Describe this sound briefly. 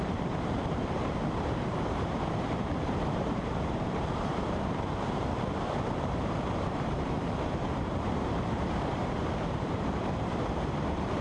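Honda CR-X driven hard at speed, heard as a steady rush of wind and road noise on the car-mounted camera's microphone, with no clear engine note or gear changes standing out.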